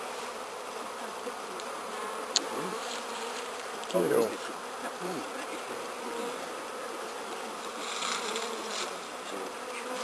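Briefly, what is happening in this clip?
Honeybee colony humming steadily from an open hive with its frames exposed.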